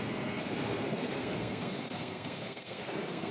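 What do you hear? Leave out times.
Loud, steady factory-floor machinery noise.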